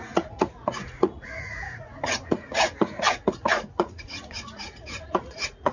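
A large fish-cutting knife chopping on a wooden stump block, in quick, uneven strokes about three to four a second, with one heavier thump near the end.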